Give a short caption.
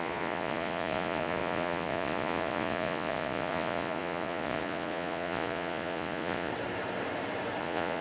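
Homemade waste-motor-oil centrifuge running: its bowl, driven to about 6000 rpm by a 1/3 hp electric motor on a variable frequency drive, gives a steady whir with a steady whine.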